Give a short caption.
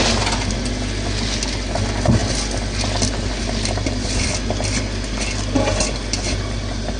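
Cooking sounds at a pan.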